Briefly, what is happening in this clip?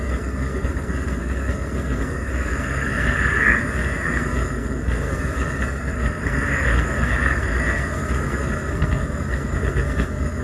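Car driving at road speed, heard from inside the cabin: a steady low engine and tyre rumble.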